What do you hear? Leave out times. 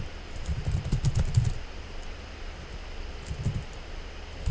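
Typing on a computer keyboard: a quick, irregular run of keystrokes.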